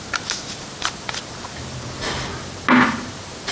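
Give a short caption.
Small clicks and crinkles of a plastic watercolour paint tube being handled and squeezed.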